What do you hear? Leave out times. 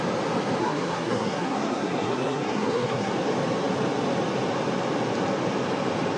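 Steady cabin noise of a car driving: engine and tyre noise heard from inside, even and unbroken.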